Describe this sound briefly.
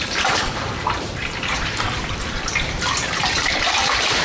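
Wet cotton cloth being lifted and squeezed out by hand over a metal bowl of rinse water, with irregular splashes and trickles of water falling back into the bowl.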